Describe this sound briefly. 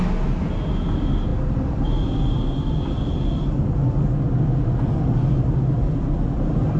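Steady rumble of riding on the road: wind buffeting the microphone with motorcycle and traffic noise underneath.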